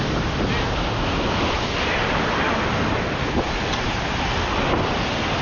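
Ocean surf washing and foaming over a rocky shore ledge, with wind buffeting the microphone: a steady, loud rush throughout.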